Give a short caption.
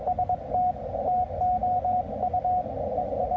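Morse code (CW) on a ham radio receiver: a tone of about 700 Hz keying on and off over band hiss squeezed into a narrow CW filter.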